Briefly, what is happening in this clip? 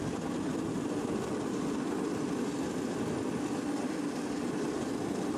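5-inch gauge coal-fired live-steam model of a Queensland Rail C17 locomotive running along the track: steady steam exhaust and wheels on the rails, heard close up from the riding position.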